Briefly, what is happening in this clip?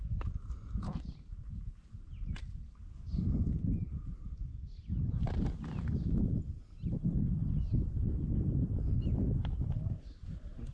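Low, gusty rumble of wind on the microphone, with indistinct murmured voices and a few small clicks.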